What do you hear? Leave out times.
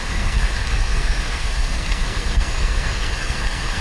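Outdoor pool water lapping and trickling.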